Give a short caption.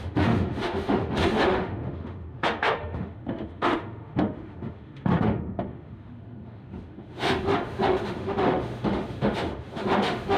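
Paintbrush scraping across a corrugated metal roof sheet in quick repeated strokes, coming in three runs, with a few single knocks from the thin metal in between.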